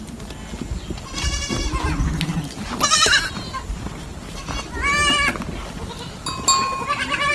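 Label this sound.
goat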